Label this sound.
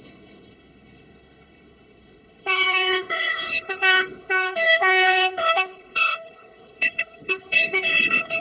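train horn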